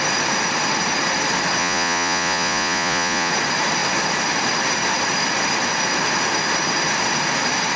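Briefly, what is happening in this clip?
EA-18G Growler's jet engines idling on the ramp: a steady turbine whine of several high tones over a rushing noise.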